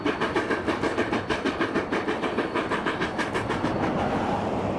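Narrow-gauge K-28 2-8-2 steam locomotive No. 476 working upgrade, its exhaust chuffing in a fast, even beat of about five a second. The beats blur into a steady rush near the end.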